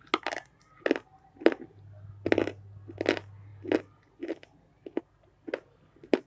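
A person chewing crunchy food close to the microphone: about a dozen sharp crunches, roughly one every half second to second.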